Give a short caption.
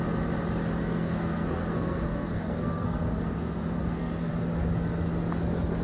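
Trane XR central air conditioner's outdoor condensing unit running.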